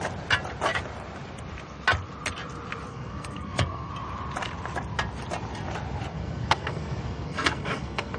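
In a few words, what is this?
digging tools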